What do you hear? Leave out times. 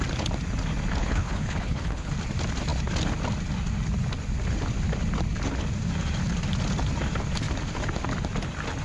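Mountain bike rolling down a dirt trail: wind buffeting the microphone and tyre noise, with frequent small knocks and rattles from the bike over bumps and roots.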